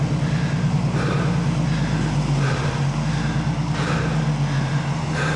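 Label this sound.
SUV engine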